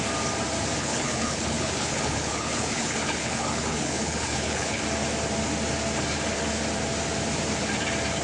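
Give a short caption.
Seven Chefs ECD-202 commercial onion slicing machine running steadily, an unbroken machine drone with a constant hum.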